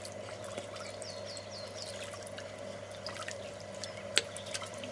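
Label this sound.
duckling splashing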